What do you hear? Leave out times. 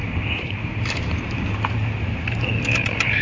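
Scattered small metallic clicks and clinks of a Phillips screwdriver and screws working on a car radio's metal mounting bracket, over a steady low hum.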